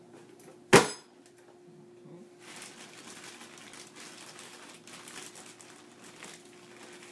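A loud plastic clack from a Vidalia Chop Wizard vegetable chopper as its lid is pressed down, then a second sharp clack about a second later. From about two and a half seconds in, a plastic potato bag rustles and crinkles for several seconds as potatoes are pulled out of it.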